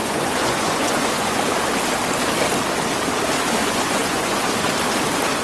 Pont en Royan la cascade blanche - leau
à 50 m de la cascade blanche l'eau poursuit son chemin au travers de branches et rochers qui tentent de lui faire obstacle
50 m from the white waterfall the water continues its way through branches and rocks that try to obstruct it